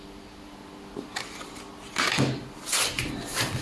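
Oracle cards being handled and set down on a table: about two seconds of near quiet with one faint click, then a few soft taps and rustles.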